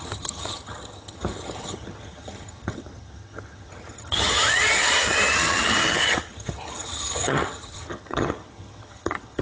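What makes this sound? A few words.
cordless drill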